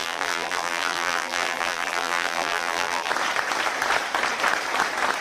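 Audience applauding a speaker at the end of a talk: many hands clapping in a dense, steady patter that holds at an even level.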